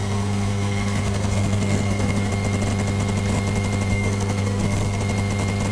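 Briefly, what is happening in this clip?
Single-engine light aircraft's piston engine running steadily at low taxi power, an even drone with no change in pitch.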